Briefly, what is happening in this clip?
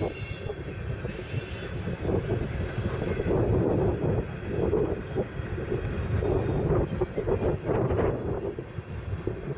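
A CSX GE ES40DC diesel locomotive passes close by, its V12 diesel engine rumbling louder as it approaches.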